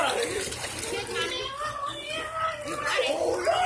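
Indistinct voices of children and adults talking and calling out, with children playing in the pool.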